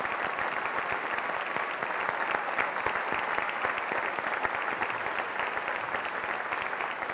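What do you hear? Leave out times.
A large theater audience applauding steadily, a dense patter of many hands clapping.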